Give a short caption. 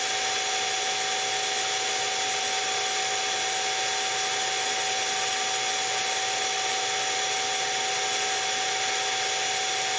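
Harbor Freight 44991 mini mill running steadily with a whining spindle motor while an end mill cuts a radius on a metal part.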